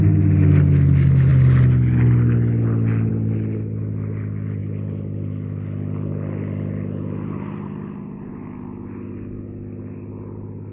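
P-51D Mustang's Packard Merlin V12 engine on a low fly-past, loudest about a second in, with the pitch dropping as it goes by. The engine then fades steadily as the aircraft draws away.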